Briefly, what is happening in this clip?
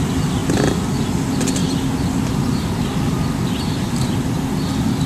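Low, steady outdoor background rumble during a thunderstorm.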